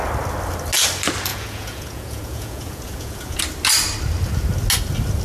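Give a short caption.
A .22 LR rimfire rifle shot fired from the bench.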